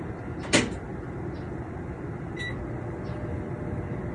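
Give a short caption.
A dog barking outdoors.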